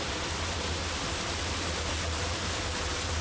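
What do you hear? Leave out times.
Rushing water of a waterfall, a loud, steady roar that gets abruptly louder a few times.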